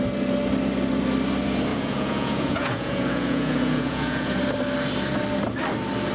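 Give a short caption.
Volvo EC140 tracked excavator's diesel engine running steadily under work, with a steady whine over it, while the arm and bucket move.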